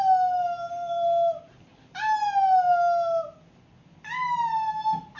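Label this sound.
howling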